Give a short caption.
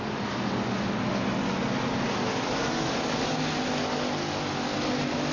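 Several factory stock dirt-track race cars running at speed, their engines a steady droning mix.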